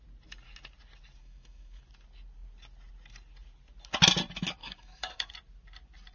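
Light clicks and small plastic rattling as a small resistor circuit board is handled inside an open plastic multimeter case, with a louder burst of clatter about four seconds in.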